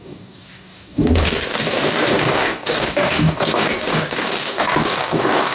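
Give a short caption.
Plastic wrapping crinkling and cardboard scraping and knocking as plastic-bagged toy house parts are handled inside a cardboard box.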